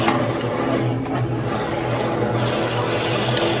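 A steady low hum, with a single sharp click near the end.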